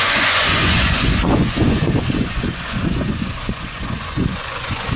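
Audi 2.0 ALT petrol four-cylinder engine running at idle under the open bonnet. A loud rushing sound in the first second fades into an uneven low rumble with irregular thumps, then settles to a steady hum near the end. The owner questions this running sound as a possible fault.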